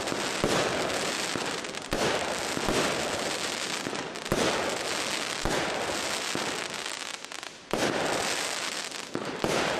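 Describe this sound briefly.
Fireworks compound cake, Feuerwerkshop's 182-shot 'Mutterschiff', firing a rapid string of shots.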